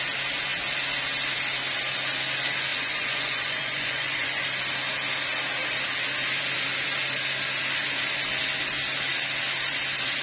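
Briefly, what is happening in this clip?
Large vertical band saw in a sawmill running continuously while cutting teak logs: a steady hiss from the blade over a steady low hum from the machine.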